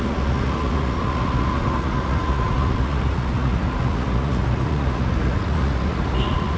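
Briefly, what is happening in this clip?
A motor vehicle's engine running with road noise: a steady low rumble and a faint steady hum, unchanging throughout.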